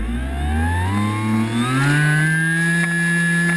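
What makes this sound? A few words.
engine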